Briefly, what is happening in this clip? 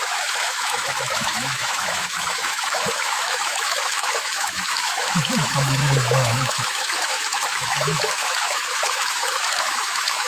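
Shallow rocky stream running and trickling steadily over stones.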